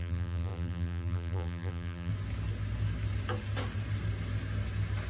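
Tomato and fenugreek-leaf masala sizzling in a nonstick pan while a wooden spatula stirs it, with a few short scrapes of the spatula against the pan. A steady low hum runs underneath.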